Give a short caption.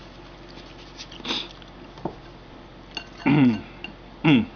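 Eating at a table: chopsticks clicking lightly against a ceramic rice bowl, with chewing.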